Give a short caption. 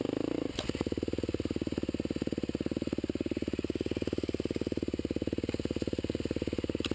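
Husqvarna TE511 enduro dirt bike's single-cylinder four-stroke engine running under load, the revs rising and falling repeatedly with the throttle.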